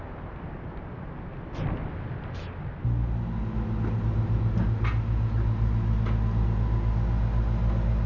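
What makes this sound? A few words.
rain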